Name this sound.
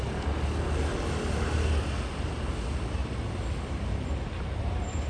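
traffic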